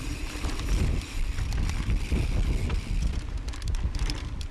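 Wind buffeting the microphone and a 2013 Tallboy LTc mountain bike rolling fast downhill over dirt and rock, a loud steady rumble with sharp clicks and rattles that come thicker in the second half.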